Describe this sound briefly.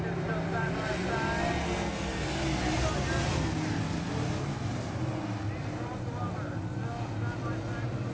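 A pack of dirt late model race cars running flat out on a dirt oval.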